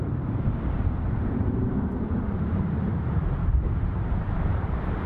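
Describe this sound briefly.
Twin-engine Airbus A320-family airliner at takeoff thrust during its takeoff roll and rotation.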